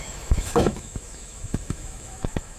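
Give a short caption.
Steady high-pitched drone of crickets.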